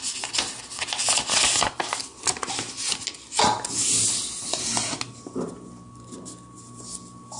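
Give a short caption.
Hands handling toy packaging: paper and plastic rustling and crinkling in uneven bursts as a folded paper leaflet is pulled from a plastic cauldron and unfolded.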